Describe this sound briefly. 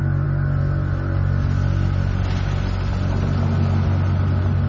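A van's engine idling, a steady low drone.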